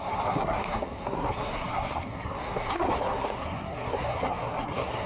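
A hooked bass splashing in the water as it is reeled in to the bank. The splashes come in irregular bursts, the loudest near the end as the fish reaches the bank.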